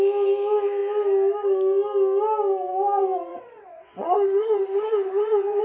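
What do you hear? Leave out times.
Alaskan malamute howling.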